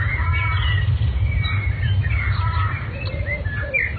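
Birds chirping and calling in the trees, faint, with short rising and falling notes over a steady low rumble of background noise.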